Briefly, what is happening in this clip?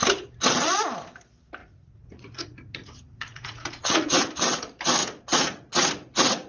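Air tool on a shop air hose spinning off an engine mount bolt.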